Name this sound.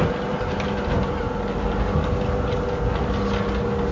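car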